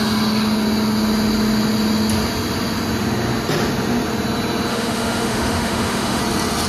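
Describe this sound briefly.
Shuttle-tray high-frequency plastic welding machine running with a steady hum of two held tones, broken by several short sharp hisses and clicks as the tray and press cycle.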